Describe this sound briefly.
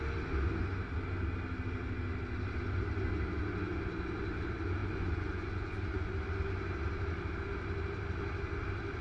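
Heavy truck driving at motorway speed, heard from inside the cab.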